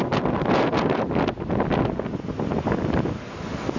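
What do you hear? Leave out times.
Wind gusting hard against the microphone, with the wash of surf breaking on rocks underneath.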